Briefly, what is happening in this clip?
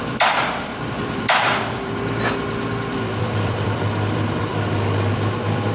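Crawler crane engine running with a steady hum as it lifts a steel counterweight block. Sharp knocks sound over it.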